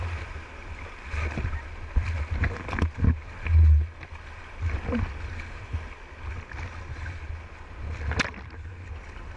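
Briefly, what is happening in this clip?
Whitewater rapids rushing around an inflatable kayak's bow, with frequent heavy splashes and low thumps as waves break over it.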